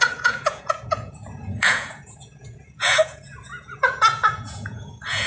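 A woman laughing in short, breathy bursts: a quick run of laugh pulses at first, then scattered bouts of laughter with pauses between them.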